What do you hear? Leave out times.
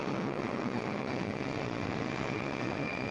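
British Rail InterCity 125 (HST) Class 43 power car running close by. Its diesel engine makes a steady high-pitched whine that rises slightly in pitch.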